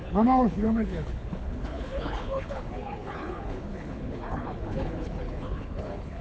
Abastumani St, Tbilisi, Georgia - Tbilisi Desertir Market
Walking through the Tbilisi Desertir open market in the morning with a Zoom H4N Pro, holding it horizontally pointing in front of me
Georgia / საქართველო, December 2019